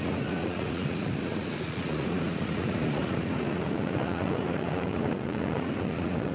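Wind buffeting the microphone of a phone carried by a moving rider: a loud, steady, dense rush with most of its weight low down.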